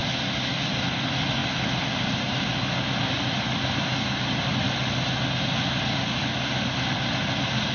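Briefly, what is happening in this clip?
New Holland TX36 combine harvester working in wheat.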